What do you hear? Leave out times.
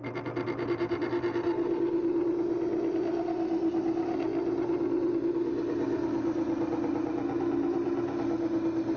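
Makita 98202 horizontal-wheel wet sharpener running.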